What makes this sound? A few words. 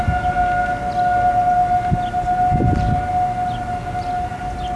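civil defense siren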